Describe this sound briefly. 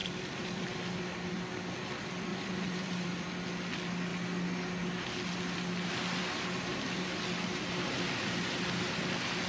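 Steady drone of drilling-rig machinery with a constant low hum.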